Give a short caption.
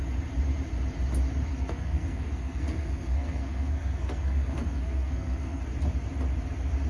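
A steady low rumble with a thin stream of tap water running into a stainless steel sink.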